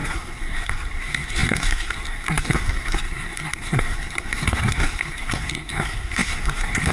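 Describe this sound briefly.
Mountain bike descending a rough forest trail at speed: a constant uneven clatter of knocks and rattles from the bike over roots and rocks, with tyres on dirt and wind rushing over the microphone.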